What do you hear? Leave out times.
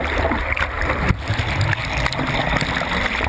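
Water rushing and splashing hard around a GoPro camera on a scuba board as it cuts through the lake surface.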